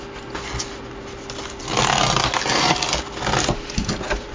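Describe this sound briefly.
Cardboard and paper packaging being handled and opened by hand: scraping, rustling and tearing.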